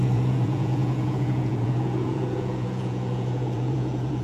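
Jet ski engine running with a steady drone, easing off slightly toward the end.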